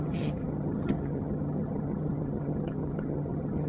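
A BMW car's engine idling, a steady low hum heard from inside the cabin, with a few faint clicks.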